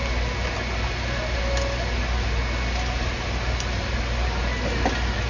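A steady low machine hum, with a few faint clicks over it.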